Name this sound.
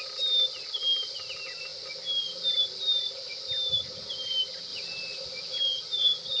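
bird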